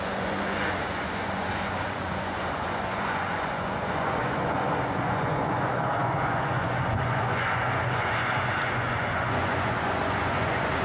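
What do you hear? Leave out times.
Distant jet engine noise from a Boeing 737-700's CFM56 engines as it rolls out along the runway after landing.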